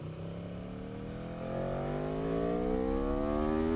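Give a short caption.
Aprilia RSV4 RR's V4 engine accelerating hard.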